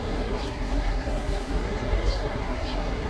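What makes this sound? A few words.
train horn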